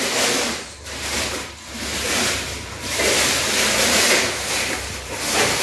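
Rustling, rubbing handling noise that swells and fades several times, the kind made by a hand-held phone being moved and rubbed near its microphone.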